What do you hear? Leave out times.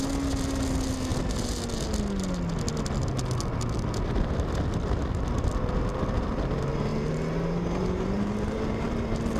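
A car's engine heard from inside the cabin while lapping a race circuit, its pitch climbing under acceleration and dropping as the driver slows for corners, several times over.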